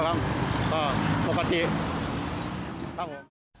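Busy road traffic with a truck going past: a steady low rumble and hiss, with a high whistle that slides down in pitch in the second half, under brief snatches of a man's speech. It cuts off suddenly shortly before the end.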